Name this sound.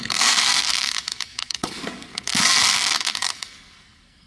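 firework cake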